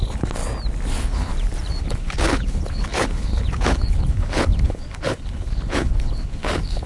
Eating horses, Penrith, UK - Eating horses
The sound of horses eating grass in the Lakes.